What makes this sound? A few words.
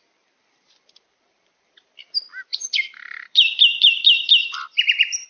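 bird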